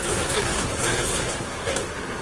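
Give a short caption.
Inside a Dennis Trident 12m double-decker bus on the move: engine drone, road noise and rattling of the body, steady throughout with a few louder spells.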